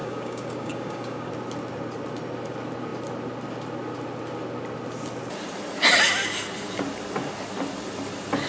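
A steady low hum with faint background noise. About six seconds in, after the background changes, there is one loud short noisy burst, followed by a few softer short sounds.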